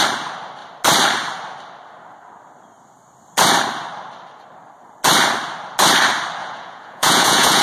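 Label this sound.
rifle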